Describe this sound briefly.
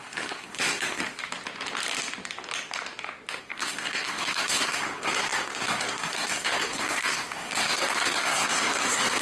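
Plastic wrapping crinkling and rustling as hands unwrap an audio interface, broken by a few knocks.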